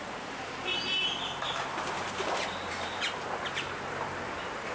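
Wings flapping as birds leave and land on a bunch of bananas on the plant. A short buzzy bird call comes about a second in, and a few sharp clicks follow.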